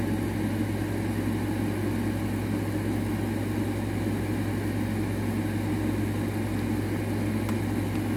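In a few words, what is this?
hum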